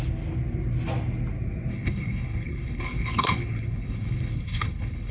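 Hands handling a small cardboard box and a paper insert, with faint rustles and light clicks and one sharp click about three and a half seconds in, over a low steady hum.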